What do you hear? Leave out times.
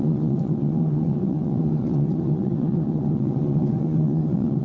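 Jet airliner cabin noise at cruise: a steady, even low rumble of engines and rushing air, heard from inside the cabin.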